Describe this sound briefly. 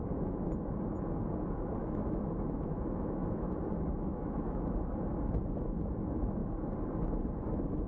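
Car driving: a loud, steady low rumble that holds at the same level without change.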